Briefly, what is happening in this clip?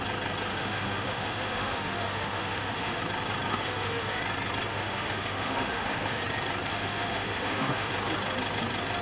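A motor running steadily at idle, an even drone with several steady tones in it.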